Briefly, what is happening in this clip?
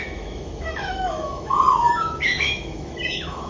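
Male common blackbird singing.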